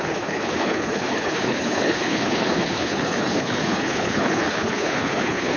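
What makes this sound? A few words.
ocean surf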